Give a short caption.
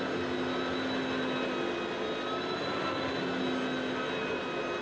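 Kärcher Ranger upright vacuum cleaner (Sebo-built), powered through a step-down transformer, running steadily: a continuous motor rush with a whine that wavers slightly in pitch as it is used.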